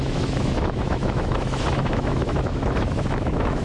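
Strong wind buffeting the microphone on a boat at sea, over a steady low hum.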